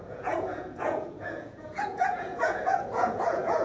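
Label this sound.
dog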